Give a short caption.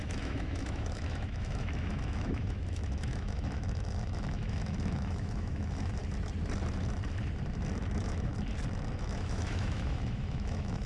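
Mountain bike rolling along a dirt trail: steady tyre rumble and frequent small rattles and knocks from the bike, with wind buffeting the microphone.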